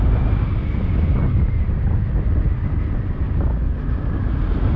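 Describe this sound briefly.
Wind buffeting a motorcycle-mounted camera's microphone while riding at about 45–60 km/h, with the Bajaj Pulsar's engine running underneath.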